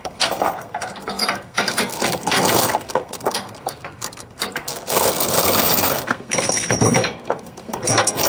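Steel tie-down chain clinking and rattling as it is handled and hooked to the trailer, with irregular metallic clicks and knocks and a longer rattle about five and a half seconds in.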